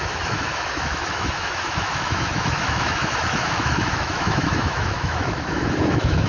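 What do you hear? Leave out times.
Fast-flowing water rushing and churning into whitewater, a steady rush with uneven low gusts of wind buffeting the microphone.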